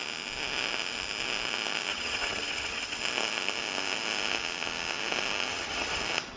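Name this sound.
welder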